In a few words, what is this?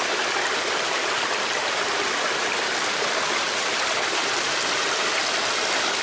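stream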